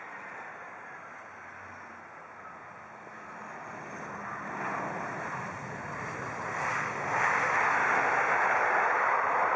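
Jet engines of an Airbus A319 on its landing rollout: a broad rushing engine noise that builds from about three and a half seconds in and is loudest over the last few seconds.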